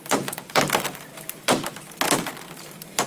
Santo Estêvão, Portugal - rain on plastic rooftop
rain drops in plastic rooftop, recorder zoom H4n, internals XY 90º
Lisbon, Portugal, 18 January 2014, ~03:00